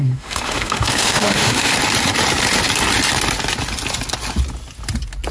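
A crisp packet crinkling for several seconds, loudest about one and a half seconds in, as Doritos tortilla chips are tipped out of it into a plastic tub.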